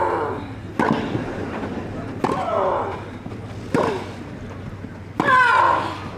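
Tennis rally on a grass court: a ball struck back and forth by racquets, six crisp hits about a second and a half apart. Most hits come with a loud vocal grunt from the player that falls in pitch.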